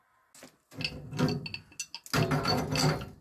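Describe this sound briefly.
A pipe wrench clanking and scraping against the brass fitting of a hot-water mixing valve as it is set on and tightened.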